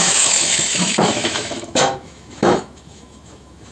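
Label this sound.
angle grinder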